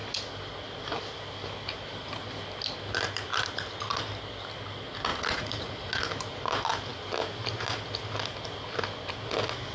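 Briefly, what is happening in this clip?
Slate pencils and their paste crunching.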